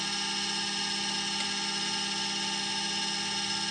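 Makera Carvera Air desktop CNC mill running its spindle with a 0.2 mm 30-degree engraving bit, cutting tracks into copper-clad PTFE board: a steady whine of several fixed tones over a hiss.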